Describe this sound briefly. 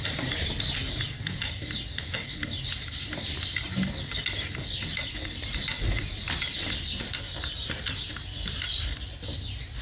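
A utensil stirring and scraping in a cooking pot: a dense run of small clicks and scrapes.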